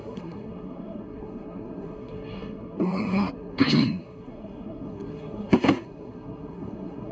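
Steady hum inside a car, with two short vocal sounds a little past two and a half seconds in and a brief sharp rustle about five and a half seconds in.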